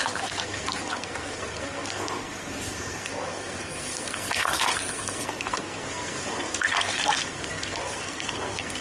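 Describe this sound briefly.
Water splashing and trickling as hands swish a plucked chicken head and neck in a stream, in several short bursts over the steady rush of the flowing water.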